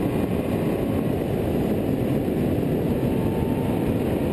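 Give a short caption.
Can-Am Renegade 800R ATV's V-twin engine running at road speed, a steady drone that drifts gently up and down in pitch.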